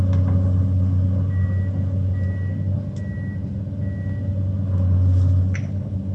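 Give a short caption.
Excavator's diesel engine running steadily with a low drone.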